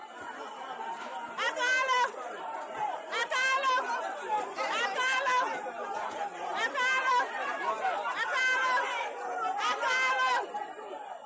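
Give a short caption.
A crowd of people shouting and yelling over one another, with many loud high cries.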